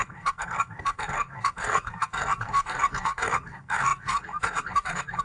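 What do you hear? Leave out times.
Steel chisel being honed on a water-wetted ceramic sharpening stone.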